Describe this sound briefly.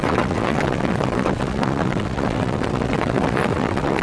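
Steady wind rush over the microphone of a camera riding on a track bike at speed, mixed with the hum of tyres rolling on the wooden velodrome boards.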